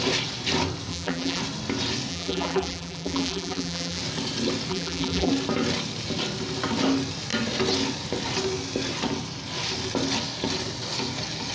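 Chicken pieces frying in oil and masala in a metal pot, sizzling steadily while a wooden spatula stirs them, with irregular scraping strokes against the pot. The chicken is cooked through at this stage.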